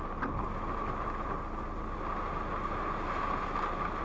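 Heavy cloudburst rain drumming on a car's roof and windshield, heard from inside the car: a loud, dense, steady hiss.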